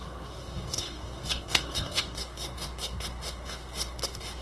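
Small wire brush scrubbing an AR-15's solvent-soaked firing pin and cam pin: a run of light, quick scratchy strokes, several a second, starting about a second in.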